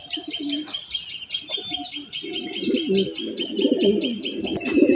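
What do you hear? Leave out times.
Andhra pigeons (domestic pigeons) cooing again and again, several birds overlapping.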